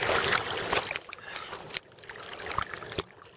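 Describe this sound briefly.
Sea water splashing and sloshing around a surfboard as a surfer paddles out with arm strokes.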